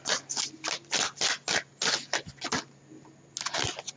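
A deck of oracle cards being shuffled by hand: a quick run of short card flicks, about five a second, that breaks off about three seconds in before a last few.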